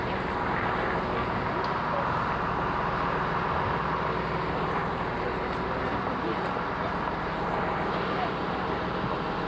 Overath, Deutschland - overath, station, trains
At the station. The sounds of a train arriving and depart and another train arriving with people bailing out.
soundmap nrw - social ambiences and topographic field recordings
Overath, Germany, 22 April, 13:02